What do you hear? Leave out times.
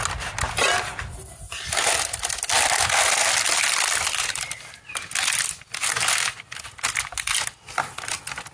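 Brown baking paper crinkling and rustling as it is handled and shaped by hand. The sound comes in irregular bursts with short pauses between them.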